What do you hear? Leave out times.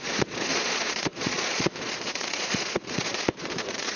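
Aerial fireworks bursting overhead in a dense, continuous crackle of sharp pops.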